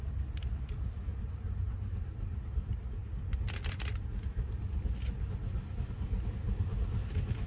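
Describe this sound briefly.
Bulleid Battle of Britain class steam locomotive 34053 approaching at a distance with a low rumble.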